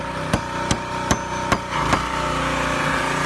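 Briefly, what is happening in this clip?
Hammer driving nails into a wooden fence board.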